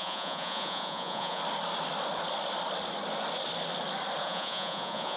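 Steady hiss and rumble of a worn 1980s cassette tape recording, with no clear speech; the noise comes from the tape's age and poor sound quality.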